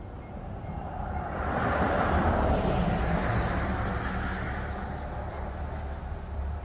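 A vehicle passing on the highway: tyre and engine noise swells to a peak about two and a half seconds in, then fades away, over a steady low hum.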